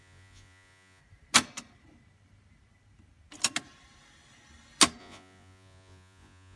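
Mechanical piano-key controls of a Toshiba Beta II V-7100 video cassette recorder clunking down one at a time: a double clunk about one and a half seconds in, another as rewind is engaged a couple of seconds later with the tape whirring for about a second, a single sharp clunk about five seconds in that stops it, and more key clunks near the end.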